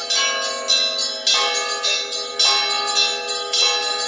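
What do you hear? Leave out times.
Russian Orthodox church bells rung by hand from a bell tower (zvon). Quick rhythmic strikes on the smaller bells ring over the long, sustained hum of the larger bells.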